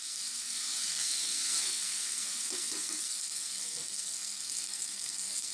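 Drumstick pieces and potatoes sizzling steadily as they fry in oil and masala in a pressure cooker, with a spoon scraping and clicking against the pan a few times about two and a half seconds in as the mixture is stirred.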